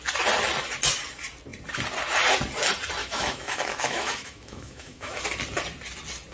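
Latex modelling balloons rubbing against each other as hands twist and handle them, in irregular short bursts of noise, with one sharp snap about half a second in.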